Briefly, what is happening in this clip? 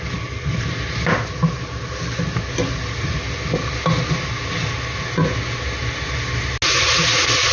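Sliced onion frying in oil in an aluminium pressure-cooker pot, stirred with a wooden spoon that knocks against the pot.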